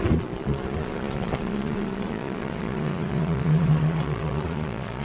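Low steady mechanical hum, swelling for about a second from three seconds in, with a few light knocks near the start.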